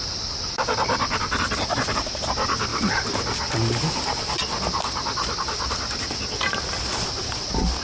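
A Rottweiler panting quickly close by, a rapid run of breaths starting about a second in, then softer. Two sharp clicks come midway, over a steady high insect drone.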